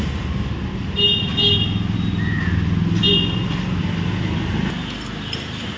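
Street traffic: a motor vehicle's engine rumble swelling and then easing as it passes, with two short high toots about two seconds apart.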